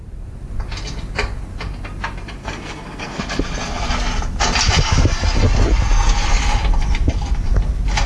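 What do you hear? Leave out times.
Metal eye bolt being twisted by hand on its channel nut in the slot of a roof-rack platform.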